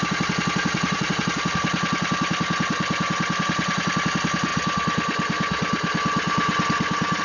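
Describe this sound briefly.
W 239 engine with a Solex carburettor running steadily at idle.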